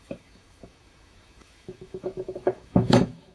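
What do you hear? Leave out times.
Small metal fork parts clicking and knocking as the rebound damper's bottom piece and washer are worked onto the damper shaft and pushed into the RockShox Reba fork stanchion against spring tension.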